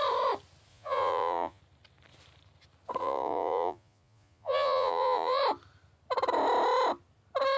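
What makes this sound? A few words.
chicken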